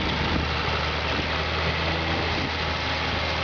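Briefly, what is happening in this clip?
John Deere 2840 tractor's 6329DL six-cylinder diesel engine running steadily at low revs, near idle, as the tractor drives slowly along.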